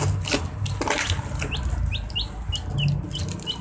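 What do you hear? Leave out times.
Hands handling cardboard boxes, a plastic bag and bubble wrap: irregular rustling, crinkling and sharp knocks. Short bird chirps repeat in the background throughout.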